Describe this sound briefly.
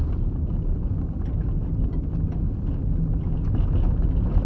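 A vehicle driving on a dirt road, heard from inside the cabin: steady low road and tyre rumble, with a few sharper knocks along the way.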